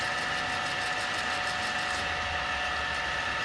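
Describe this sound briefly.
8-axis CNC drilling machine running in automatic mode, drilling pitch-circle holes in a cast housing: a steady machine whine made of several held tones, unchanging in level.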